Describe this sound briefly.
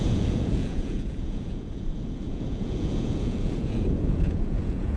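Airflow of a paraglider in flight buffeting the camera's microphone: loud, uneven low wind noise that keeps swelling and easing.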